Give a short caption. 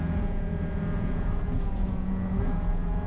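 Takeuchi compact excavator's diesel engine running steadily at working speed while it digs a trench, with a few brief clatters mixed in.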